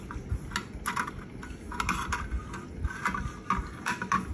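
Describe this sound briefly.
Stainless steel pot-support arms and legs of a folding butane camping stove being swung open and set in place by hand: irregular metal clinks and clicks.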